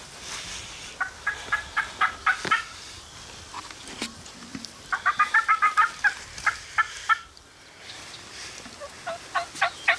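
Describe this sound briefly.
Turkey calling.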